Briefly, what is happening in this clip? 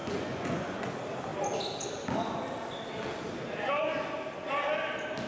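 Basketballs bouncing on a hardwood gym floor, with brief high sneaker squeaks, echoing in a large hall.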